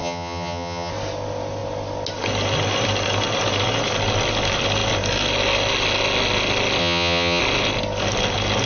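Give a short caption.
Small bench machine for restoring the sealing end of a Bosch common-rail piezo valve pin: a steady hum with a few sharp clicks and knocks as its holder is fitted by hand.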